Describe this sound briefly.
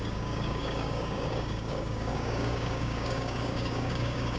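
ATV engine running steadily as the vehicle drives along, heard from on board.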